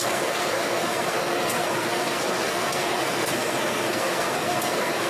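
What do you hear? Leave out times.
GE diesel-electric locomotives running in a station yard, a steady engine drone, with a few sharp metallic clicks during shunting.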